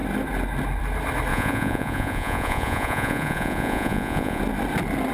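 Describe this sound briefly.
Demolition derby car's engine running loud through short open exhaust stacks on the hood, revving up again and again in short rising bursts as the car is driven and maneuvered.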